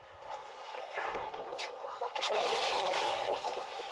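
Water splashing and churning at the surface as a large shark thrashes on a hooked fish. It builds from about a second in and is loudest in the second half.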